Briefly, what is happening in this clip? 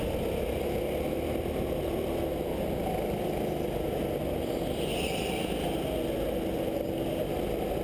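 Go-kart engine running hard through a lap, its pitch rising and falling repeatedly as the kart accelerates down the straights and slows into the corners, heard from the driver's seat through a helmet camera.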